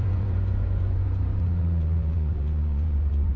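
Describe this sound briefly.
Turbocharged three-cylinder engine and aftermarket catalyst-downpipe exhaust of an Autozam AZ-1, heard while driving.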